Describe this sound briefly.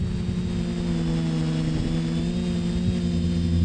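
Quadcopter's electric motors and propellers humming steadily with several tones, heard from the camera on the craft.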